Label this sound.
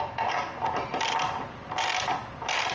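ratchet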